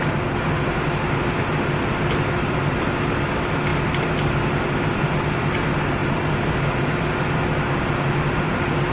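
Steady background hiss with a low hum and a faint high whine, like a fan or air conditioner running in a small room, with a few faint clicks.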